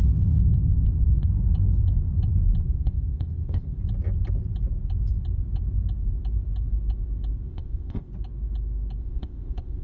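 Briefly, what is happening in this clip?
Car cabin road and engine rumble while driving in town traffic.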